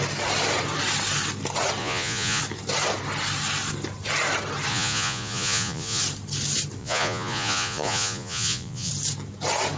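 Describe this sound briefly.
Hands crushing, squeezing and rubbing baking soda powder and packed chunks, making soft, irregular crunches and gritty rubbing. A faint steady low hum runs underneath.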